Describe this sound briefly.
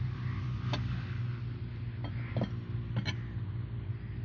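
Sharp metallic clinks of a long-handled track spanner on the fishplate bolts of a rail joint, four knocks at irregular spacing, over a steady low hum.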